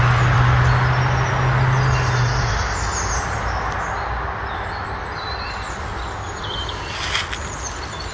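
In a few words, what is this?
engine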